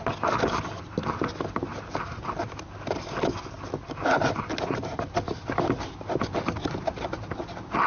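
Handling noise of a new pleated cabin air filter being pressed into its plastic housing: the paper pleats rustle and scrape against the plastic, with many small clicks and taps. Two louder rustling bursts come about halfway through and near the end.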